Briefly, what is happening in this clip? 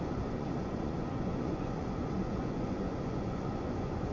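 Steady car engine and tyre noise heard from inside the cabin while driving along a road.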